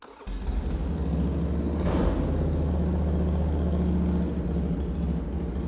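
A 2001 Harley-Davidson Sportster's air-cooled Evolution V-twin fires up and runs loudly through straight-end upswept open exhaust pipes. There is a brief surge in loudness about two seconds in.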